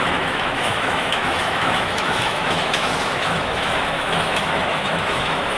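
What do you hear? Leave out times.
Grass-mat weaving machine (power loom for tatami-style grass mats) running, a steady mechanical clatter with faint repeated clicks.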